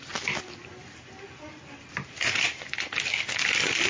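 Plastic bag of grated cheese crinkling as it is handled over a baking dish, with scattered light rustles at first and louder, denser crinkling in the second half.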